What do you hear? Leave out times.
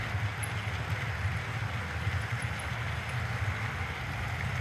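Model freight cars rolling past on the layout track: a steady, fluttering rumble of small metal wheels on the rails and rail joints.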